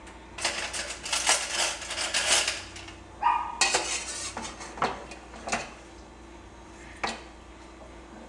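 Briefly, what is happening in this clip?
Metal spoon clinking and scraping against a stainless steel cooking pot as the boiled contents are scooped out: irregular clinks and knocks.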